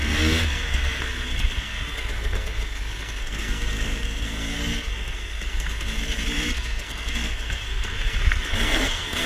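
Dirt bike engine heard from the bike itself, revving up and easing off several times as the rider picks up speed, with the revs climbing near the end. A heavy low wind rumble on the microphone runs under it.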